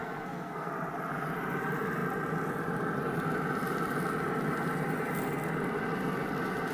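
Pit Boss pellet grill running: a steady hum and rush from its fan and pellet fire under the cooking grate.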